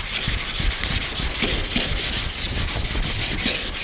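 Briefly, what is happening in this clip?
Hand sanding primer on a car fender with a small sanding pad: fast, continuous back-and-forth scratchy strokes, rubbing off the guide coat to show up low spots and scratches.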